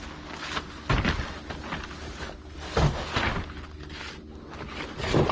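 A person crawling on hands and knees over plastic vapor-barrier sheeting: the plastic rustles and crinkles under him, with three heavier thumps about two seconds apart as knees and hands come down.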